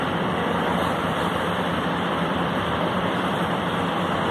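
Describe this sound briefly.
Steady road traffic noise with a low hum beneath it.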